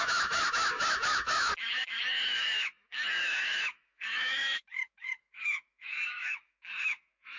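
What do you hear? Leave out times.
Monkeys calling.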